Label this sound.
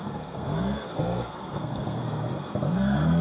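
motorcycle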